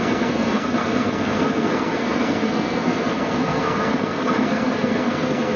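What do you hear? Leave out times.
Fiat 215 tractor's 1135 cc two-cylinder prechamber diesel running steadily as the tractor is driven.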